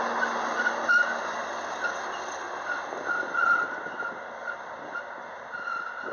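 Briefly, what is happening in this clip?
Metra commuter train of bilevel passenger cars approaching and passing close by.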